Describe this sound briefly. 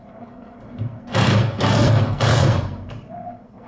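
Cordless drill driving screws into wood, its motor running in several short bursts.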